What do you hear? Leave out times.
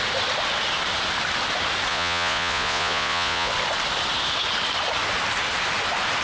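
Small lake waves lapping and splashing at the shore in a steady wash, with birds chirping several times in the background.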